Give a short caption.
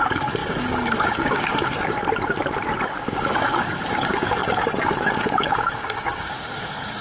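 Scuba diver's exhaled bubbles from the regulator gurgling and rushing, heard underwater, in two long loud spells with quieter stretches between.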